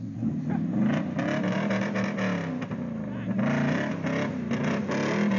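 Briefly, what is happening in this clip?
V8 engine of a Toyota Land Cruiser FJ60 revving hard in repeated surges, its pitch rising and falling, as the wheels spin in loose dirt and throw it up.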